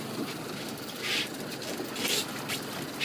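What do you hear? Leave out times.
Choppy sea slapping and splashing against the hull of a small open boat: a steady hiss of water and wind with several short, sharper splashes.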